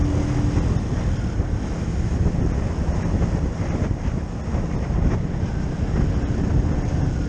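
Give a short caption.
Keeway Superlight 125 motorcycle's single-cylinder engine under way.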